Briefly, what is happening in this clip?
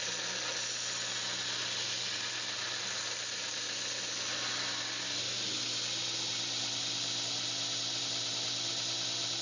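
Belt grinder running with a steady hiss over a low motor hum as a steel knife blade held in a bevel-grinding jig is ground against the abrasive belt at times.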